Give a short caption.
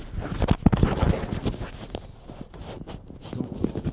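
Rustling and irregular knocks from a clip-on microphone being handled and fitted to a shirt, with muffled, indistinct voices.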